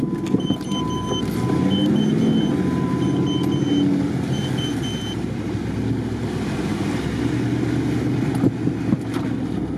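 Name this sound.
car engine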